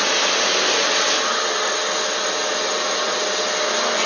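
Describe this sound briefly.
Radio-controlled model trucks and construction machines whirring steadily, with a constant tone.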